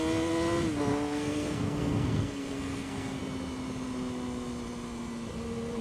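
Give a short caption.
Yamaha sport bike engine heard from the rider's helmet camera while riding.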